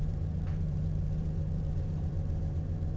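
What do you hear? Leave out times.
Orion VII transit bus engine running with a steady low hum that holds an even pitch throughout, heard from inside the passenger cabin.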